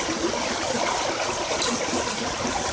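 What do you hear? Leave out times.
Shallow rocky stream trickling steadily over stones, with a few faint sharp ticks scattered through.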